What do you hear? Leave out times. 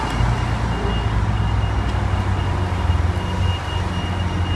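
Lamborghini Aventador SV's V12 idling with a steady low note.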